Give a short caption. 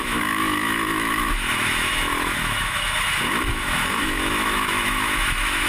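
Motocross dirt bike engine heard from a camera mounted on the bike, revving up and down over and over as it is ridden hard around the track. A few sharp knocks come through as the bike rides over the rough ground.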